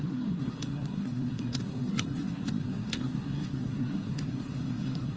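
A steady low motor rumble runs throughout, with scattered sharp clicks and smacks from eating with the hands. A high steady tone comes in near the end.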